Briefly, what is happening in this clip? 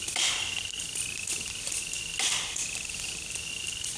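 Night-time cricket chirping.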